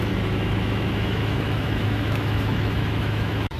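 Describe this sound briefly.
Auto-rickshaw's engine running steadily with road noise while it drives, heard from the passenger seat.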